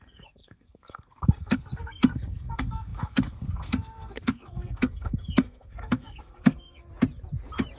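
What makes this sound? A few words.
mortar and pestle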